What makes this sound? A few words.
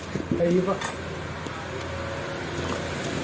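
vehicle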